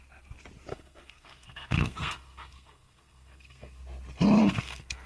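A Puli dog breathing hard right at the microphone after fetching, with two loud breathy bursts, about two seconds in and again near the end.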